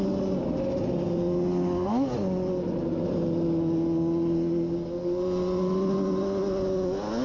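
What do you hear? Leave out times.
Yamaha Banshee ATV's two-stroke twin engine running under way on a dirt trail, its pitch rising and falling with the throttle.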